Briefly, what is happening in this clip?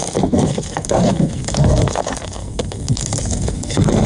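Rusted-through sheet steel on a Volkswagen T3's lower body being pulled and broken off by gloved hands: irregular crackles, scrapes and clicks as the corroded metal and rust flakes break away.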